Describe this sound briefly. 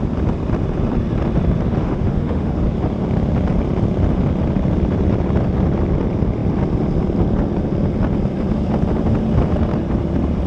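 Motorcycle riding at highway speed: steady engine drone under heavy wind noise on the camera's microphone.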